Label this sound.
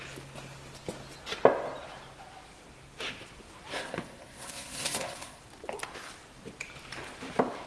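spanner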